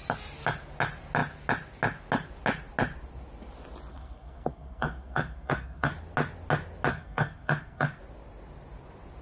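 A short wooden log used as a mallet knocking a wooden stake into the ground: two runs of about ten sharp strikes each, roughly three a second, with a pause of about a second and a half between them.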